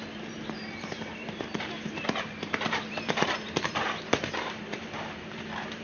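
Horse's hooves cantering on an arena's sand footing: a run of thuds and sharp knocks that grows busier in the middle, over a steady low hum.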